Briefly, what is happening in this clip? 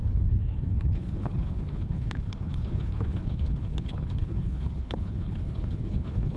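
Thunderstorm: a continuous low rumble of thunder under steady rain.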